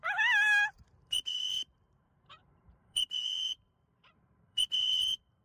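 A high, wavering call at the start, then a whistle blown in three short blasts about a second and a half apart, each a steady high note of about half a second.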